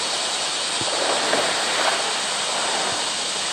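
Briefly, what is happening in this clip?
Pool water sloshing and splashing as a polar bear swims and pushes a plastic drum, over the steady rush of a water spout falling into the pool.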